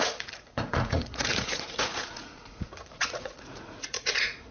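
Protective plastic film being peeled off the glossy case of a devolo GigaGate WLAN bridge: irregular crackling and tearing, with the loudest crackles about four seconds in.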